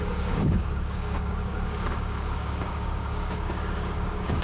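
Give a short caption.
A truck engine idling steadily, a low even hum.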